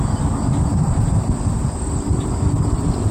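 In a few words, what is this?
outdoor ambience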